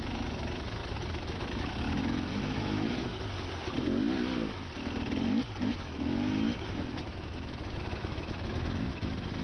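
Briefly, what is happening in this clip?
Enduro dirt bike engine revving unevenly at low speed, the throttle blipped on and off as the bike climbs over rocks in a creek bed.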